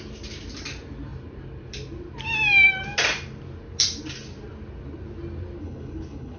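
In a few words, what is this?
cat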